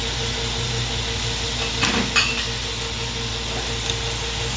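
Diced carrots tipped from a ceramic bowl into a stainless steel pot, with a couple of light knocks about two seconds in and another near the end, over a steady low hum.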